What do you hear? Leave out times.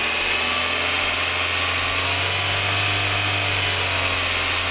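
Volkswagen Passat B5's AEB 1.8-litre turbocharged four-cylinder engine idling steadily with a misfire, which the owner is fairly sure is in cylinder two even with freshly cleaned new spark plugs.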